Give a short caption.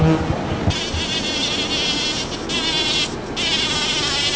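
Bumblebee buzzing as it works rose blossoms.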